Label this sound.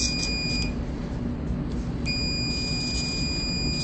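electrosurgical unit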